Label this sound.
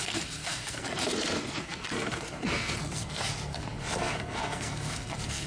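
handling noise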